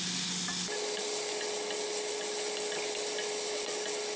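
Cubed beef sizzling in hot oil in a wok as it sears, stirred with a wooden spatula, with a steady hiss and scattered small pops.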